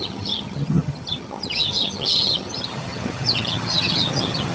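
Small birds chirping in short, quick bursts of high notes. A dull thump sounds about a second in, and a low steady hum joins about halfway through.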